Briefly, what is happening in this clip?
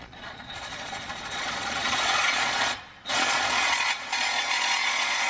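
Milwaukee Fuel cordless reciprocating saw cutting through the car's exhaust pipe.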